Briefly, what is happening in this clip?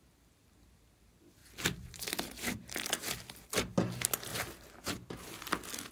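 Glossy slime mixed with floam beads being stretched, pressed and folded by hand, giving dense crackling and popping of trapped air and squished beads.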